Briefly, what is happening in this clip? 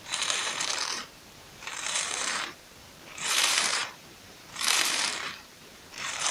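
Soft scratching and rubbing of craft-foam (fomi) sheets handled close to the microphone. A dense, continuous stretch comes first.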